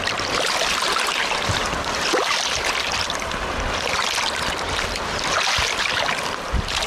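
Studded wading boots wading through shallow river water over round cobbles: repeated splashes and swishes of water around the boots with each step, over a steady rush of water.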